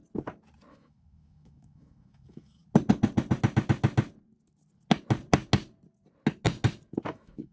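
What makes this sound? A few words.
hammer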